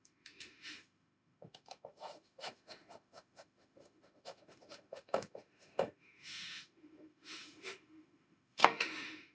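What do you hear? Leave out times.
Handwork on small metal parts: irregular clicks, taps and short scrapes of tools and tiny grub screws as the screws are fitted into the pinion pulley on an RC brushless motor's shaft. Several louder scraping bursts stand out among the clicks.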